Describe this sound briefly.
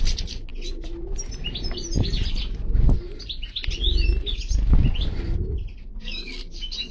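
A flock of finches, European goldfinches among them, twittering and chirping non-stop at a seed tub.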